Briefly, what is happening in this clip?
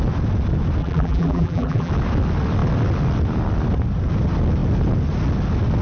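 A car driving at speed: loud, steady road and engine noise dominated by a low rumble.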